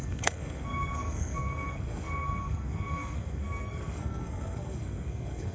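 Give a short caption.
Steady low rumble of wind buffeting the microphone.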